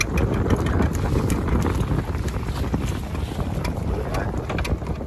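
Wind buffeting the microphone over choppy sea, with water splashing against the side of a small boat and a few light clicks.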